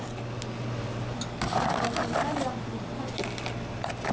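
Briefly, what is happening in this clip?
Kitchen knife chopping strawberries.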